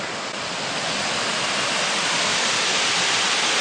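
Small waterfall cascading over rocks, a steady, even rush of water.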